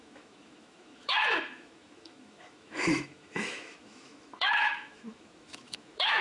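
Siberian Husky puppy barking in short yaps, each sliding down in pitch: three loud barks about a second in, past four and a half seconds and near the end, with two softer ones around three seconds.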